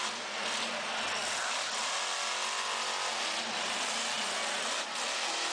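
Max D (Maximum Destruction) monster truck's supercharged V8 revving hard at high throttle while the truck spins on the dirt. The engine note drops back briefly three times, about a third of a second in, near two seconds and near five seconds, then climbs again.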